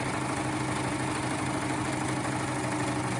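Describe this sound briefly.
BabyLock Triumph combination serger stitching steadily in cover-stitch mode, not running real fast, as fabric and bias binding feed through its double-fold binder attachment.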